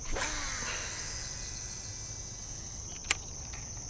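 A cast with a Shimano Antares DC baitcasting reel: a swish, then the spool whirring as line pays out, its pitch falling over about half a second. A sharp click about three seconds in. Crickets buzz steadily throughout.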